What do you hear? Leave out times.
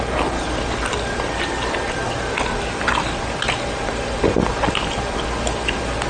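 Close-miked chewing and biting: irregular small clicks, smacks and crunches of a mouth eating fried fish and rice by hand.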